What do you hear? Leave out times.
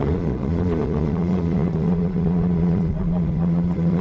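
Cabin noise of a Boeing 737-800 taxiing, heard inside the cabin from a seat over the wing: a steady hum over a low rumble.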